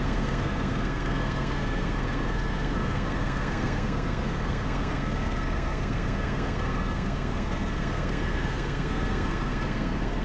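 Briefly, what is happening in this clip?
Helicopter in flight heard from inside the cabin: a loud, steady drone from the rotor and turbine with two constant high whining tones over it.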